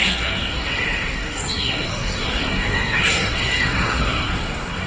Soundscapes > Urban
20250521 Castelbuono morning pt3
recorded with an Oppo A9 mobile phone between 7:20 and 7:30 a.m. in Piazza Margherita in Castelbuono (PA) on 22 March 2025. The chirping of swallows can be heard. The cries of blackbirds, pigeons and other birds. A few cars pass through the square. One hears the voices of passers-by in the distance. Meowing of stray cats. Employees of the bakery overlooking the square move chairs and tables. The bell of the clock tower strikes the hours.
town, freesound20, birds